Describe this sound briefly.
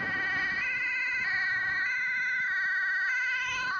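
Road traffic.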